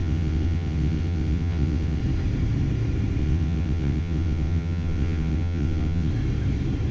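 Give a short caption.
Steady cabin noise inside a Boeing 767-300ER during its descent: a low rumble of jet engines and rushing air, with a faint steady whine above it.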